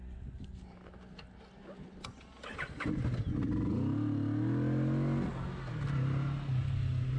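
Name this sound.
motorcycle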